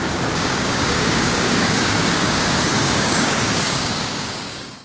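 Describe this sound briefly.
Loud, steady rush of floodwater churning out of a dam's open spillway.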